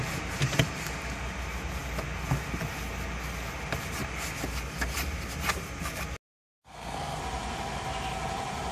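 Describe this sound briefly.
Cloth rubbing and wiping over plastic dashboard trim, with small knocks and scrapes, over a steady machine hum.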